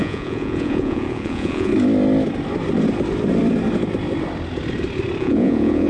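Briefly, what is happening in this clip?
KTM dirt bike engine pulling under load up a rough dirt trail, the revs rising and falling over and over as the rider works the throttle.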